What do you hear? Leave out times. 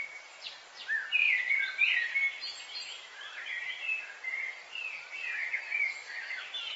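Small birds chirping and twittering in quick clusters of short calls, over a faint steady background hiss.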